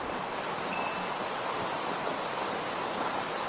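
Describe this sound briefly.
Shallow mountain stream running over a rocky riffle.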